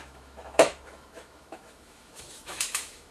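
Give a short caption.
Scattered clicks, knocks and rustles of someone handling things while fetching a part at a workshop bench.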